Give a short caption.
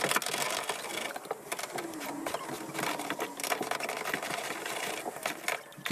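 Ratchet wrenches clicking in quick irregular runs as bolts are worked loose from a van's floor, with occasional knocks of tools and metal parts on the floor.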